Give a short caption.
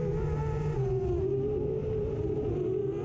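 Home-built quadcopter's motors and propellers whining, heard close from the camera on its frame.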